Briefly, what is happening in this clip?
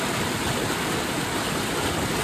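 Forest stream rushing over boulders, a steady rush of water whose tone shifts abruptly several times.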